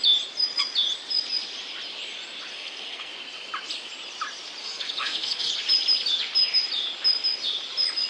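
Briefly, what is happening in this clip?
Songbirds singing in repeated phrases of short, evenly spaced high chirps.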